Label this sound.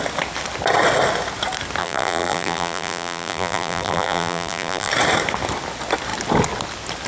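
snow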